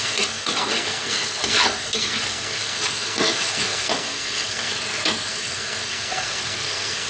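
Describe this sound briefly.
Canned tuna and tomatoes sizzling steadily in oil in a metal wok.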